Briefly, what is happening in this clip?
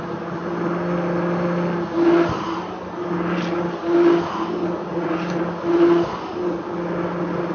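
Cordless KitchenAid hand blender running steadily as it blends mango pulp and yogurt into a lassi in a tall blending jar, with a few brief louder surges as the blade head is moved through the mixture.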